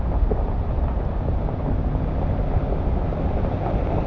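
Vehicle driving on a dirt road: a steady low rumble of engine and tyres on the dirt, with some wind noise.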